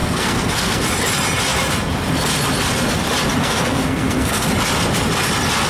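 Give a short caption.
A freight train of tarpaulin-hooded steel-coil wagons rolls past close by behind an electric locomotive, with a steady rumble and wheels clattering over the rail joints in a repeating rhythm.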